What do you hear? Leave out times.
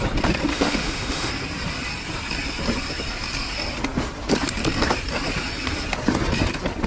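Mountain bike rolling down a dirt trail: a steady rumble of tyres and wind on the microphone, with frequent small knocks and rattles as the bike rides over stones and roots.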